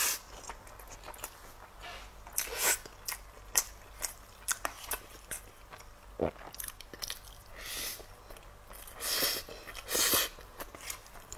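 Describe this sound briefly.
Close-miked eating sounds: a plastic spoon scraping and clicking against a stainless-steel pot as mixed rice is scooped up, with chewing between mouthfuls.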